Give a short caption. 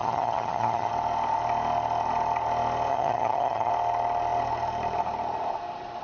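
Vertical milling machine running.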